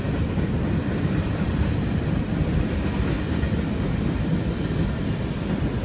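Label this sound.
freight train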